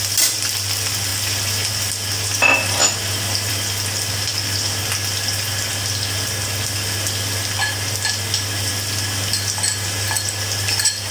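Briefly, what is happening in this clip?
Chopped vegetables sizzling in hot oil in a metal kadai while a flat metal spatula stirs them, scraping the pan and clinking against it a few times. A steady low hum runs underneath.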